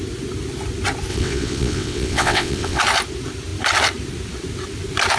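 A wooden match being struck against the striker strip of a cardboard matchbox: four or five short scrapes a second or so apart, over a low rumble of wind on the microphone.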